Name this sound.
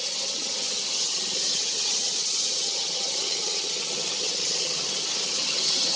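hiss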